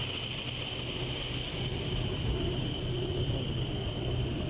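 Large car ferry passing close alongside a small boat: a steady engine drone with the rush of its bow wave and wake.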